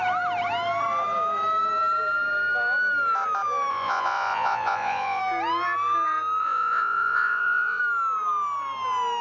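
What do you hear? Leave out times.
Several emergency-vehicle sirens from passing fire trucks and police vehicles sound at once, overlapping.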